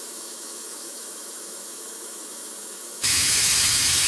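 A steady, faint hiss, then a bathroom sink tap running with a louder rush of water that starts abruptly near the end.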